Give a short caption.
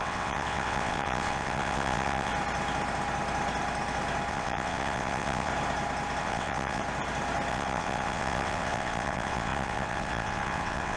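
Remanufactured Detroit Diesel Series 60 inline-six turbo diesel running on a test stand during its break-in run, with a steady turbocharger whine over the engine's hum.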